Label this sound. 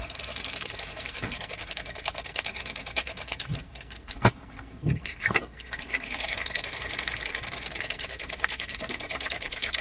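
electric screwdriver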